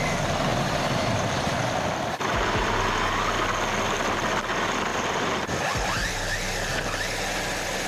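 UDIRC 1607 Pro 1/16-scale brushless RC drift car driving on asphalt: a steady rush of tyre and drivetrain noise, with the brushless motor's whine rising and falling. It breaks off abruptly a few times.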